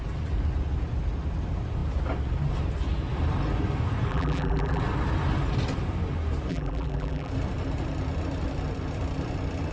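Cabin sound of a 1997 Nissan Diesel UA city bus with a Fuji 7E body running at speed. Its diesel engine and the road make a steady low drone, and a few short knocks come from the body and fittings.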